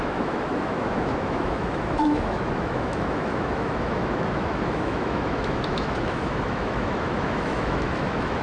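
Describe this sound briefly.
Steady rushing of flowing river water.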